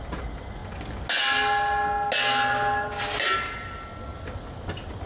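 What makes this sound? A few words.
metal hat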